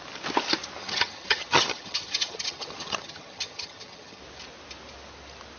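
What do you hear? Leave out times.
Camping gear being handled.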